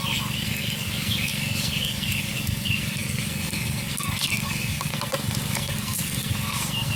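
Small birds chirping repeatedly in a rural field over a steady low hum, with a few sharp clicks from objects being handled around the middle.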